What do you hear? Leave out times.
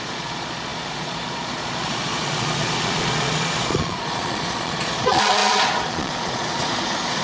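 Fire engine (2007 Spartan Gladiator / Smeal pumper) leaving its station.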